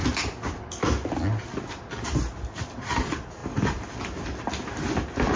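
Irregular knocks, taps and rustles of a cardboard shoebox being opened and handled as a pair of sneakers is unboxed, the sharpest knock a little over half a second in and another near the end.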